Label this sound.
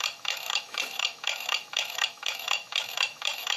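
clock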